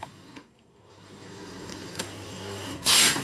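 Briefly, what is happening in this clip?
Carbon-granule filling and ultrasonic welding machine for mask cups, cycling automatically.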